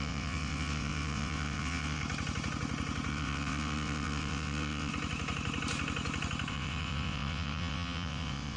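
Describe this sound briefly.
Walking tractor engine running steadily as it pulls a fertilizer spreader across a rice paddy, with a fast, even pulsing beat.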